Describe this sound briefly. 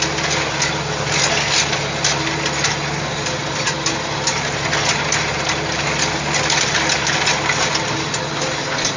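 Tractor engine running steadily while it drives a rotary grass tedder, with frequent clicks and rattles over the engine's hum.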